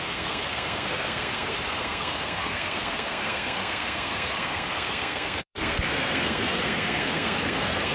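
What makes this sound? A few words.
waterfall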